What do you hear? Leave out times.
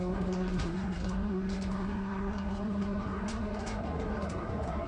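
Honda Brio race car's four-cylinder engine heard from inside its stripped cabin, pulling hard with its pitch rising steadily.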